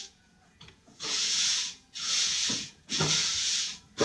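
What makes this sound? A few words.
scraping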